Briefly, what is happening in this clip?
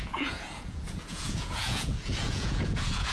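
Camera handling and body movement as a person gets down under a pickup: low rumbling and rustling.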